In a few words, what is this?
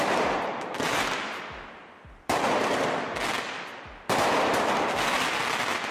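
firework battery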